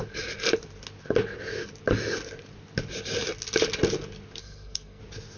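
Paper being handled at a craft table: rustling and scraping, with several light taps against the tabletop in the first half.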